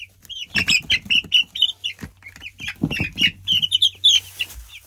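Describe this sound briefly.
Young chicks peeping rapidly, in quick runs of short high chirps. A few scuffles and wing flutters break in as they are lifted out of their box onto straw bedding.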